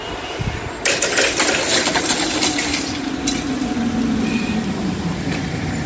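Level-crossing barrier drive running as the red-and-white booms lower: a rattle starts about half a second in, then settles into a steady motor whine that sinks slowly in pitch.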